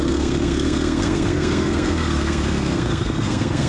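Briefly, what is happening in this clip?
2022 GasGas EX250F single-cylinder four-stroke dirt-bike engine running continuously on a trail ride, its pitch wavering up and down with the throttle.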